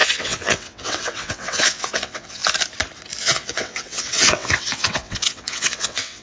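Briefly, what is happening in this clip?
A Yu-Gi-Oh! blister pack being torn open by hand: the cardboard backing rips and the plastic crinkles in sharp, irregular crackles.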